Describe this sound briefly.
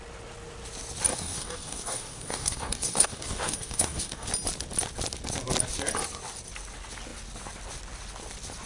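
Rapid, irregular clicking and rattling of a running dog, its claws on a hard floor, picked up by a tiny camera's microphone clipped to its collar.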